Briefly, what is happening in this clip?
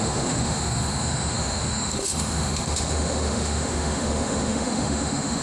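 Small clicks and taps of hand wiring work at the contactor terminals in a condensing unit's control panel.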